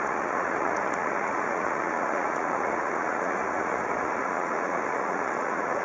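Steady hiss of distant road traffic, with a couple of faint high ticks about half a second in.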